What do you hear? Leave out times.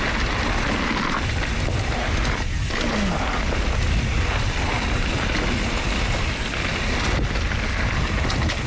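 Mountain bike descending a rocky dirt singletrack: wind buffeting the microphone and tyres rolling on dirt, with frequent small knocks and rattles as the bike goes over rocks.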